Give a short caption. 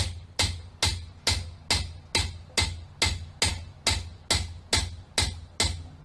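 Hammer striking a scythe peening jig, each blow with a short metallic ring, as the blade's edge is peened thin.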